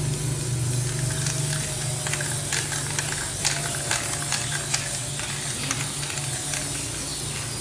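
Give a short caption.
Aerosol spray-paint can hissing in long, steady sprays.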